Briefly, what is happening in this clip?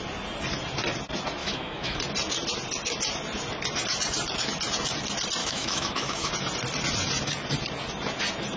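Knife filleting a whole salmon.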